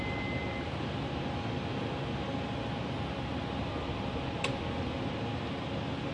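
A Toyota Vellfire's power sliding door opening: a click and a short high beep just after the start, over a steady hum and hiss, with another sharp click about four and a half seconds in.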